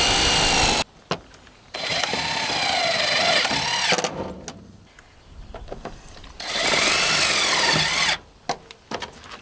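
Cordless drill driving screws into the plastic flange of an RV exterior shower box, run in three bursts, its whine rising and falling in pitch within each run.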